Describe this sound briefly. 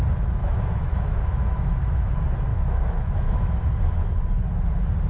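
Toronto subway train running through the tunnel, heard from inside the car: a steady, loud low rumble of wheels on rail with a faint steady whine above it.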